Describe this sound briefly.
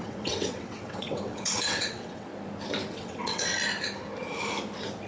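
Metal spoons clinking against ceramic soup bowls, with soup slurped from spoon and bowl in a string of short, irregular sounds.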